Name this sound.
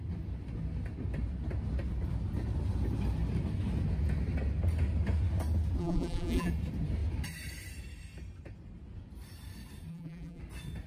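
freight train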